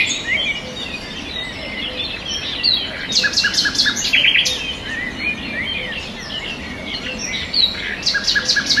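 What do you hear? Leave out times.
Small songbirds chirping and calling continuously, with rapid trills of quickly repeated notes breaking in several times.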